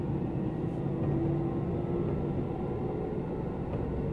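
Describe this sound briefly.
Interior running sound of a Keisei 3000 series electric train: the VVVF inverter and traction motor whine, shifting slowly in pitch, over the rumble of wheels on rail.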